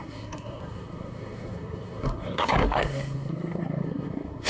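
An engine running steadily at idle, with a short loud noise about two and a half seconds in and a brief hiss near the end.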